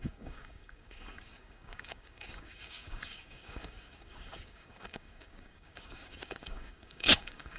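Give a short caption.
Footsteps crunching on a dirt and gravel path.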